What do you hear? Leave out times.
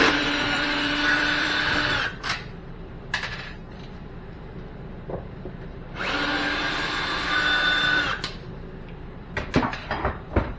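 Ryobi cordless drill-driver backing screws out of a stove's sheet-metal cooktop.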